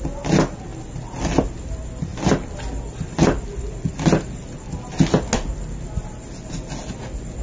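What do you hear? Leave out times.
Knife chopping vegetables on a cutting board.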